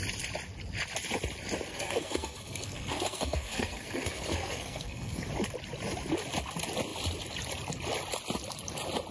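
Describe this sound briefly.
Pond water sloshing and splashing without a break as a dog swims.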